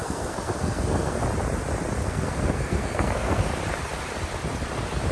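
Sea surf washing onto the beach, a steady rushing noise mixed with wind rumbling on the microphone.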